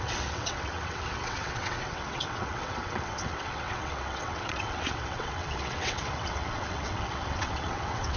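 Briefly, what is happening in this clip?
Steady low rumble and light hiss of water flowing through the GOLDROP gold separator's column, fed by a 12-volt bilge pump.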